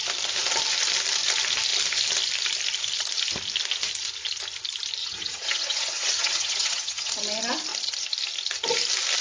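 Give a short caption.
Garlic cloves, curry leaves and spice seeds sizzling in hot oil in a non-stick wok.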